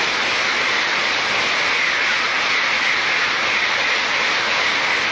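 Shinkansen bullet train running through a station at speed without stopping: a loud, steady rushing noise with no tones in it.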